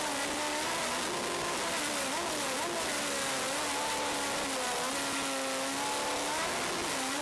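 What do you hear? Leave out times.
Race car engine heard loud from inside the cockpit, revving up and down again and again through the gears.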